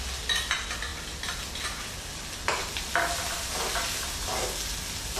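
Finely chopped onion sizzling in hot oil over a tempering of cumin, mustard seeds and fennel seeds, stirred in the pan with irregular scraping strokes about once a second.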